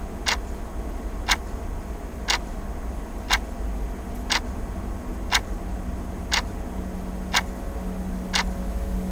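Wall clock ticking loudly and evenly, about once a second, over a low steady hum. A low drone tone joins the hum about six and a half seconds in.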